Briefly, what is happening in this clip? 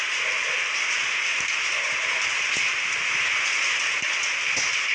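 Rain laden with volcanic sand falling and pattering on surfaces: a steady, dense hiss with many small ticks.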